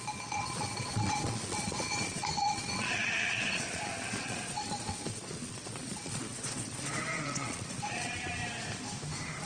Platak, V. Pribenis, sheep
Sheep on field @ mountain region Platak 1100m above see level;